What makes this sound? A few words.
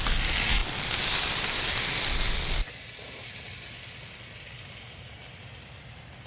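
sizzling steak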